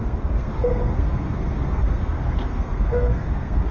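Low, steady rumble of a diesel locomotive idling at a station, with a short beep repeating about every two seconds.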